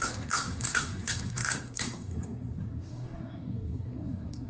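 Crisp, hollow panipuri shell cracking: a quick run of sharp crackles for about the first two seconds, then stopping.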